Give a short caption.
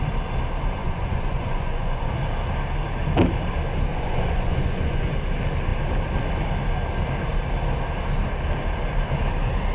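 Passenger train running, a steady rumble of wheels on rails heard from inside the carriage.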